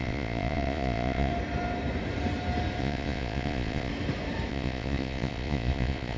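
Trenord double-deck regional train passing at low speed: a steady rumble of wheels on rail. A faint thin whine is heard over it from about half a second in for a few seconds.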